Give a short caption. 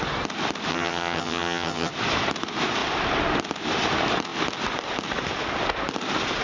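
Fireworks display: aerial shells launching and bursting in quick succession, a continuous run of sharp bangs close together.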